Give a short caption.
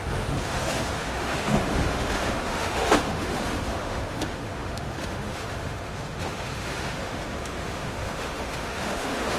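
Steady wind and wave noise at the water's edge.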